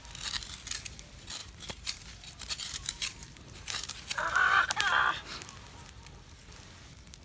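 Machete blade chopping and shaving a wooden stick: a string of sharp knocks and cuts. About four and a half seconds in, a short pitched call lasting about a second is the loudest sound.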